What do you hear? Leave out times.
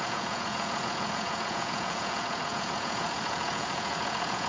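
John Deere 7510 tractor's six-cylinder John Deere 6068 diesel running steadily as the tractor is driven slowly across gravel.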